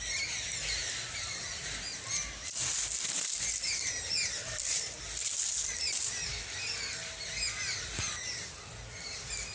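Many small birds chirping and calling in a steady chorus, broken a few times near the middle by short rustling bursts and a sharp click.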